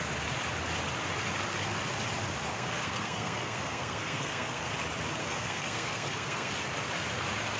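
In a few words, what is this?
water fountain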